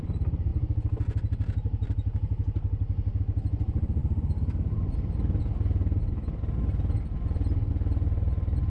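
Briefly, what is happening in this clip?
Honda Pioneer 520 side-by-side's single-cylinder engine running steadily, with occasional knocks and rattles over it.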